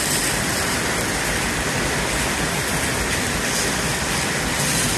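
Steady, even hiss of rushing water, unbroken and without any rhythm.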